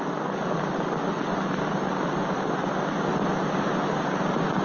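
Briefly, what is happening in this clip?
Steady hiss with a faint low hum, the background noise of an old film soundtrack; no explosion or train sound stands out.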